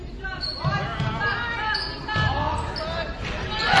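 A basketball bouncing on a hardwood gym floor, a few dull thumps, under the voices of players and spectators in the gym.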